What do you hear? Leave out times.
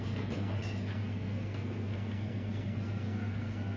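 Steady low machine hum from kitchen equipment.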